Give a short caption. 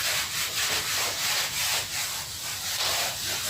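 Whiteboard duster scrubbing back and forth across the board in quick, faint strokes, with a couple of light taps against the board.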